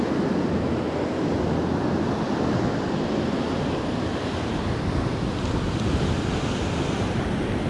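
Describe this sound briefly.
Ocean surf breaking and washing up onto a sandy beach in a steady, unbroken rush, with wind buffeting the microphone.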